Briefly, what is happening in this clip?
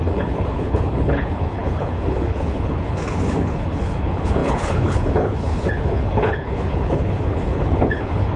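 Electric train running along the line, heard from inside the front cab: a steady rumble of wheels on rail with faint, irregular clicks.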